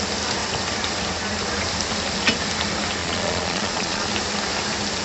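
Bread pieces deep-frying in hot refined vegetable oil: a steady faint sizzle with scattered small crackles and one sharper pop about two and a half seconds in.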